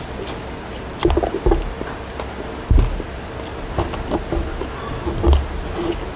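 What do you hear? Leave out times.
Close-miked chewing with the mouth closed: soft wet clicks and smacks, with a few louder dull knocks as a hand reaches to the table for more fries.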